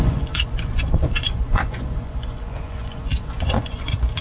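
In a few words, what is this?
tweezers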